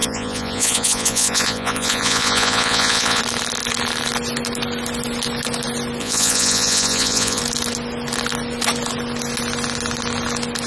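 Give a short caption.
Sandpaper rubbed by hand over a carved red oak (akagashi) shift knob: irregular, scratchy strokes of uneven length, over a steady low hum.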